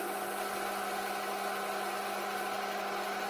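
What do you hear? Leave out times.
Metal lathe running steadily, a hum of its motor and gears with a few constant tones, as a carbide insert tool turns and chamfers a steel part.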